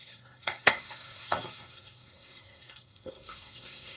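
Cooking oil poured into a hot wok, hissing and sizzling. A wooden spatula knocks sharply against the wok several times as it spreads the oil.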